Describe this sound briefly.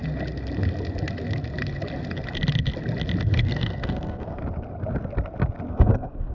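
Boat engine and propeller noise heard underwater through a GoPro's housing.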